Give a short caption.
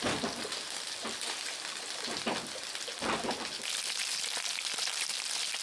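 Food frying in hot oil with a steady sizzle, after a few soft knocks.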